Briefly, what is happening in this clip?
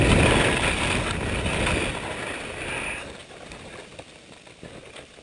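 Edges scraping and sliding on snow during turns down a steep couloir, with wind rushing over the camera microphone.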